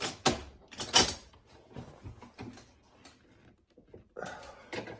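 A few sharp wooden knocks, three loud ones in the first second or so, then softer taps and a brief scuff, as a walnut screwdriver handle is driven down onto its freshly epoxied blade against a wooden workbench.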